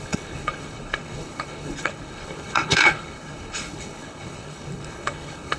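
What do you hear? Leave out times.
Hard plastic clicking and clattering as the black case of a handheld battery-powered UV lamp is pried apart and handled.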